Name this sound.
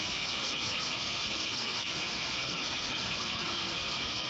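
hiss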